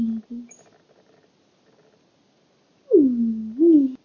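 A dog howling in the background: two short howls right at the start, then a longer one near the end that slides down in pitch and then rises again.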